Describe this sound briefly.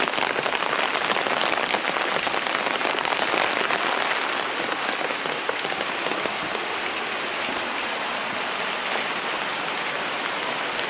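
Heavy rain falling steadily, a dense hiss of drops on wet ground and leaves.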